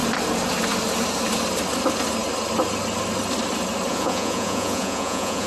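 A 2013 Hyundai Santa Fe 2.0T idling steadily while its front wheels are steered, with about four short creaks spread through the idle. The creaking is still there with both sway bar links disconnected, which rules out the sway bar and its links.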